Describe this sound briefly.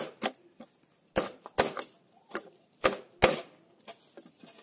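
Chisel chopping out the waste between saw kerfs in a clamped wooden block.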